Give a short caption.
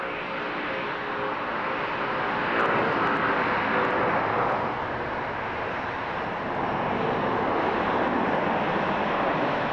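Korean Air Airbus A330-300's twin turbofan engines at takeoff thrust.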